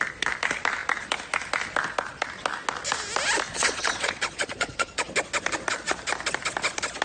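Quick, even hand clapping, several claps a second, which stops near the end as a chiming tune begins.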